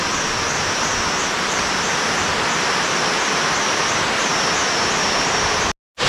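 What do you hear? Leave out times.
Insects buzzing in the jungle.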